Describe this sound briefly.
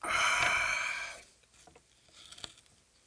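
A sharp click.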